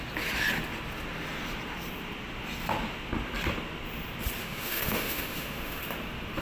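Handling of a cardboard fruit gift box and its white foam net packing. A sliding, rustling noise at the start fades over about two seconds, followed by scattered light taps, clicks and rustles as the box and foam are handled.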